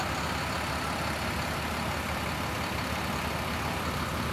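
Tour coaches' diesel engines idling with a steady, even rumble.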